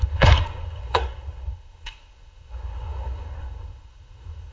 Sound effects > Objects / House appliances
Rolling Drawer 03
drawer, dresser